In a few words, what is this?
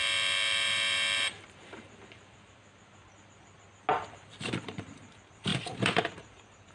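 oscillator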